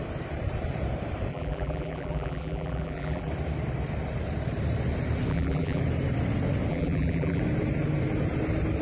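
Wind buffeting the microphone over the steady hum of a passing jet airliner's engines, which grow louder from about halfway through.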